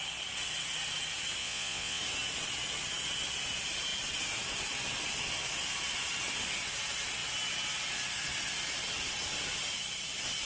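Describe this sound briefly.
Handheld angle grinder cutting sheets of mosaic tiles, with a steady high whine.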